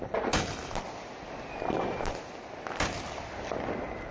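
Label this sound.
fireworks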